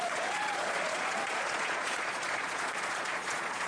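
Congregation applauding, the clapping slowly dying down.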